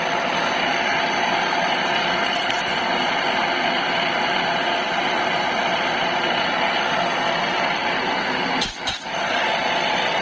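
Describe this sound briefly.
Drilling machine's spindle running steadily as its drill bit cuts a hole into a metal shaft clamped in a vice.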